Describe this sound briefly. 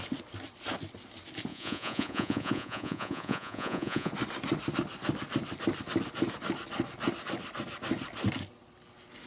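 Stiff-bristled hand brushes scrubbed rapidly back and forth against the leather lining inside a baseball glove, working sand and dirt loose.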